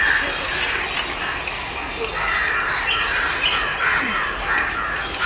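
Crows cawing repeatedly, a series of short hoarse calls over a low background rumble.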